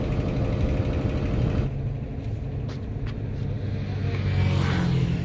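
Air-over-hydraulic bottle jack's air-driven pump chattering rapidly under the truck axle. It stops suddenly about one and a half seconds in, leaving a low, steady motor hum that grows louder near the end.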